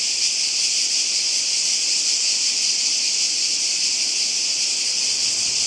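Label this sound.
cicadas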